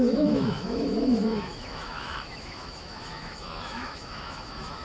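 A lion's roaring bout tailing off in a few deep grunts during the first second and a half. After that, only faint night insects with a steady high trill.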